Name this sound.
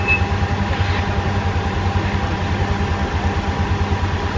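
motor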